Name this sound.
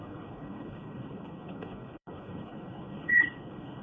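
handheld scanner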